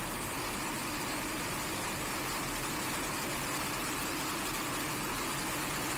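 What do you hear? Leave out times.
CFMOTO 450SR S parallel-twin sport bike under way at around 100 to 120 km/h, its engine and the rush of air heard from the rider's seat.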